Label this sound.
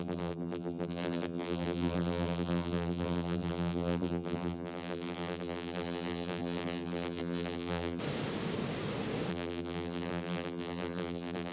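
sea waves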